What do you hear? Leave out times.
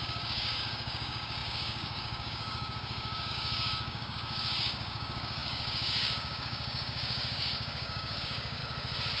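Small gas engine of a pressure washer running steadily.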